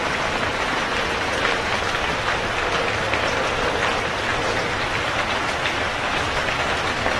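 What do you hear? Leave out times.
Soft, steady rain.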